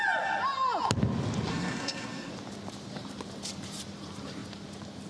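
Racket striking a tennis ball on a serve, with the server's long high-pitched shriek that drops in pitch at its end. A sharp knock follows about a second later, then a low crowd murmur as the ball is called out.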